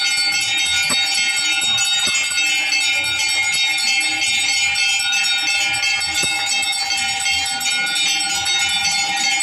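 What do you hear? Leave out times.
Temple bells ringing rapidly and without a pause, a steady metallic jangle that holds for the whole time.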